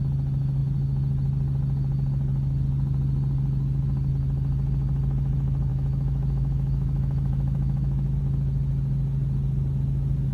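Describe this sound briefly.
Robinson R44 helicopter heard from inside the cabin in flight: the steady, unchanging drone of its six-cylinder Lycoming piston engine and rotor, with a faint high whine above it.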